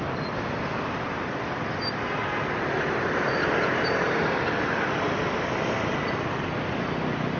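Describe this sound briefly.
Steady city street traffic.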